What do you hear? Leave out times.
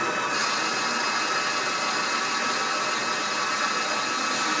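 Motor rotor turning machine running, the small rotor spinning between centres under the cutting tool: a steady machine whine made of several held high tones over a busy mechanical hiss.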